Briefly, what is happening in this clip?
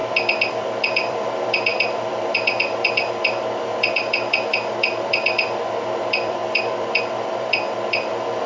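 Wanhao 3D printer's control-panel beeper giving many short high chirps, singly and in quick clusters, as the control knob is turned to set the extruder temperature. A steady electrical hum runs underneath.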